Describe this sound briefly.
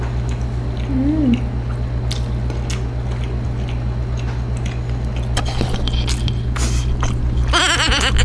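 Close-miked chewing and biting of soft burgers over a steady low electrical hum.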